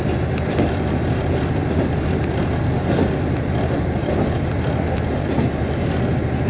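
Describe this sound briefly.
Cabin sound of a KiHa 48 diesel railcar under way: a steady drone of the diesel engine and wheels rolling on the rails, with faint ticks.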